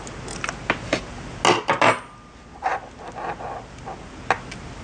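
Small metallic clicks and clinks from handling a carburettor's automatic choke unit and metal tweezers, with two louder sharp clacks close together about two seconds in.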